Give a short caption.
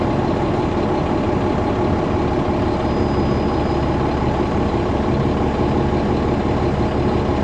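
Caterpillar C13 ACERT diesel engine of a 2009 NABI 40-ft transit bus idling steadily, with the engine cooling fans running.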